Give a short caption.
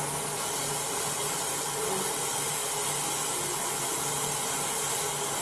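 Fiber laser marker deep-engraving an aluminium plate: a steady high hiss of the pulsed beam ablating the metal, over a low steady hum from the machine.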